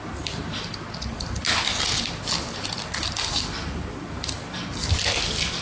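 A small clear plastic packet crinkling and rustling as it is handled, in two short bouts: one about a second in, another about four seconds in.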